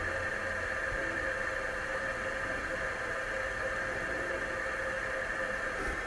Water running through apartment building pipes and plumbing
I was in my sound booth (a walk in closet) recording voice overs when someone in an adjacent room or apartment used water in a bathroom. Sounds to me like the start of water flow after a toilet flush and then a separate water flow starting in the sink as the person washed their hands.
Recorded on a Neumann TLM 103 microphone through a Zoom H6 interface.
drain, water-pipe, sewage, field-recording, apartment-building, plumbing, pipes, flow, water, pipe, water-flow, urban